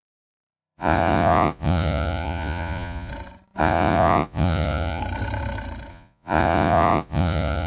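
Tiger roaring three times in a row, starting about half a second in. Each roar is a short opening burst, a brief break, then a longer call that trails off.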